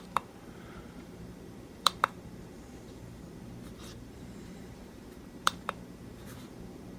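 Three pairs of short, sharp plastic clicks a couple of seconds apart: the push button on a moon lamp's base being pressed and released to cycle through its colours. A faint steady hum runs underneath.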